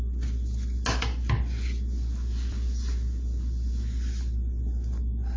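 Kitchen utensils clattering twice on a counter, about half a second apart, a second or so in, with a fainter knock later, over a steady low hum.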